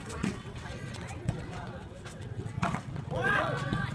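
A volleyball being struck by hand in a rally: four sharp slaps about a second apart, with spectators' voices calling out near the end.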